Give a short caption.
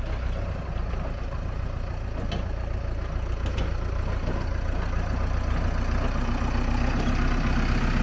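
Road traffic crossing a level crossing: motorcycle engines.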